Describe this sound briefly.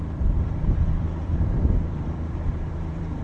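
Small fishing boat running under outboard motor power: a steady low engine drone, with wind buffeting the microphone and water slapping against the hull.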